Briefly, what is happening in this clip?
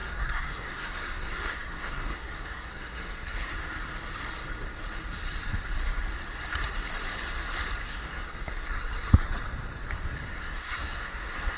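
Wind buffeting the microphone and water rushing past the hull of a Laser 2 sailing dinghy sailing in strong wind.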